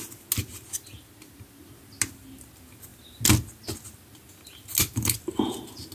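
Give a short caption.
Small scratches and sharp clicks.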